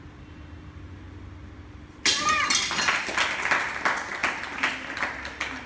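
A stack of tiles breaks with a sudden loud crash about two seconds in, struck with the head, together with a short shout. Hand clapping follows at about three claps a second.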